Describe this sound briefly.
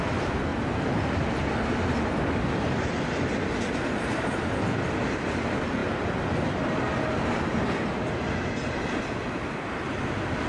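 Double-stack intermodal freight train's well cars rolling past, steel wheels on rail making a loud, steady noise with occasional clicks.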